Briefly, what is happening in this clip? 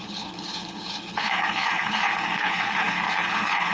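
Columbia Type AB Graphophone starting to play a black wax Edison cylinder: its mechanism runs with faint ticking.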